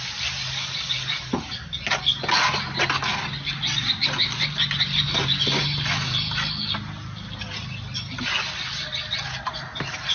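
Steel trowels scraping and smoothing wet cement render on a wall, a rapid repeated scrape with a few sharp knocks between one and a half and three and a half seconds in. A steady low hum runs underneath.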